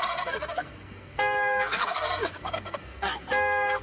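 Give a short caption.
Wild turkey toms gobbling in repeated loud bouts, with three short steady tones among them. A faint falling tone comes first.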